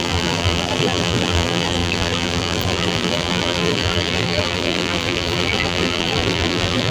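River water running in the shallows, a soft steady hiss, with a low irregular rumble underneath.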